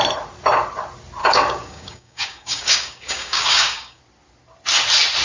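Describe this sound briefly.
Steel hold-down clamp parts (a strap clamp, step block and T-slot stud) being set and shifted on a milling machine's steel table: a series of short metal clinks and clunks.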